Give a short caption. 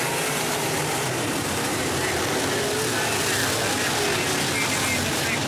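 IMCA Modified race cars' V8 engines running hard around a dirt oval, the pitch rising and falling as the cars go down the straights and through the turns. Voices are mixed in.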